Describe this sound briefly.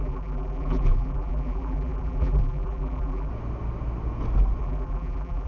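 Steady low rumble of a car's engine and tyres heard from inside the cabin.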